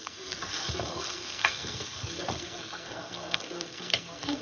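Boiled potato chunks sizzling in hot oil in a stainless steel pan while a wooden spoon stirs them, with a few sharp clicks against the pan. The sizzle grows louder about a second in.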